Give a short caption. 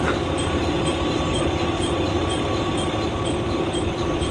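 Inside a JR West KiHa 120 diesel railcar running: the diesel engine and wheels on rail make a steady drone.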